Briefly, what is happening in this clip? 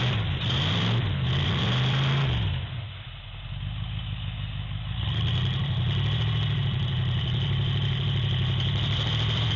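Off-road rock buggy's engine revving hard under load as it climbs a rocky slope, the pitch rising and falling again and again.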